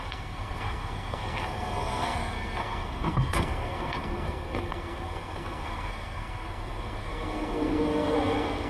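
Driver's door of an International 4800 dump truck being opened: the latch releases with one sharp click about three and a half seconds in, over a steady low rumble.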